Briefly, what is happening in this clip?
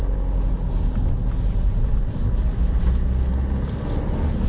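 Car driving on wet streets, heard from inside the cabin.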